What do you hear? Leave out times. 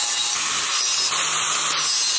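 A 4.5-inch angle grinder with a flap disc grinding the cutting edge of a steel lawn mower blade to sharpen it, its motor running steadily. The grinding hiss shifts briefly a few times as the disc is swiped along the length of the edge in repeated passes.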